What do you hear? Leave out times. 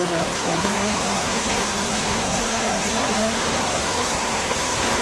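Gaerte 166 ci inline racing engine of a midget race car at full throttle, heard from the cockpit.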